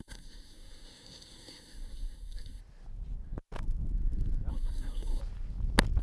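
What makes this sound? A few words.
wind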